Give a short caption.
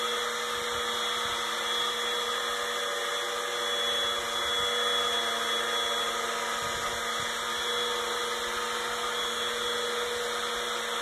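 Vacuum cleaner running steadily, its motor noise unchanging, with a few faint constant tones.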